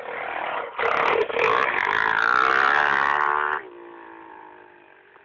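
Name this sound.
dirt bike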